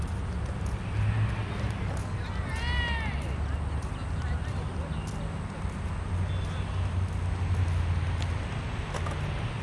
in the Park, Rode NT4+Zoom H4n
Sanzhong District, New Taipei City, Taiwan